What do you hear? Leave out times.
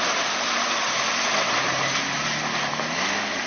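Suzuki Samurai 4x4 working off-road: its engine revs with the pitch rising and falling under a general rumble and rattle of the vehicle.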